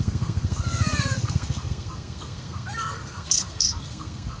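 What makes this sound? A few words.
animal call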